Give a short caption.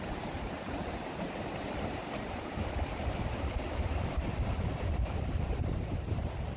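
Steady rushing of water, an even hiss.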